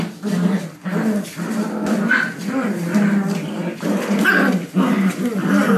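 Australian Shepherd puppies and an adult Australian Shepherd play-growling in short, repeated grumbles while wrestling, with sharp puppy yips, the loudest about four and a half seconds in.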